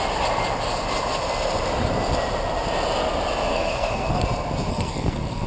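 Airbus A320's twin IAE V2500 turbofan engines during the landing roll: a steady loud jet roar with a faint whine that falls in pitch as the airliner passes.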